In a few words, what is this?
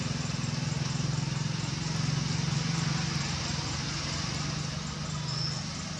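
engine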